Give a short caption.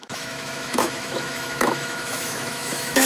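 Ozito sliding compound mitre saw cutting through wooden stock.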